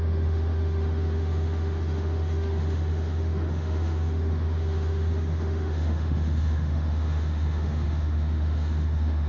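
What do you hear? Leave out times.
Motorboat engine running steadily, a deep constant drone.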